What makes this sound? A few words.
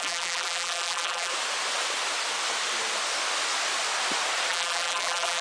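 flowing water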